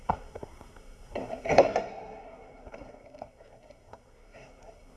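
Plastic clicks and knocks of a Mercedes-Benz W212 front grille being handled and pressed into place by hand to seat its clips, with a louder cluster of knocks a little under two seconds in.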